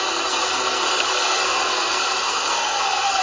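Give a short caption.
Sound decoder in an ESU H0 model of a DB class 216 diesel locomotive playing its stationary diesel engine sound.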